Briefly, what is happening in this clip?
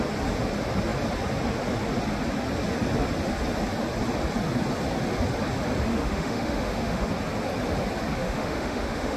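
Steady wash of ocean surf mixed with wind noise.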